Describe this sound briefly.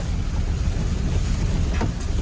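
4x4 pickup truck heard from inside the cab, its engine and body rumbling as it drives over a rough, wet dirt trail toward a mud hole.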